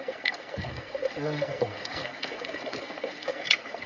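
Shallow stream water trickling and splashing around a rock being pried loose with a steel bar, with a couple of brief sharp knocks, one at the start and one near the end.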